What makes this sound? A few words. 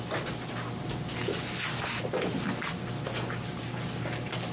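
paper handling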